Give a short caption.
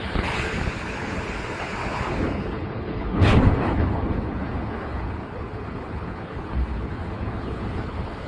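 Amusement-park ride car rumbling along its track through a tunnel.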